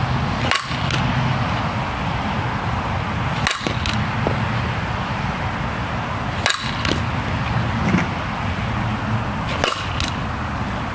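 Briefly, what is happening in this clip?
Softball bat striking the ball in a batting drill.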